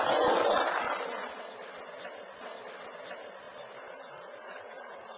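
Skateboard wheels rolling on asphalt under a dog, a steady rolling noise, with a louder rush of noise that swells and fades about half a second in.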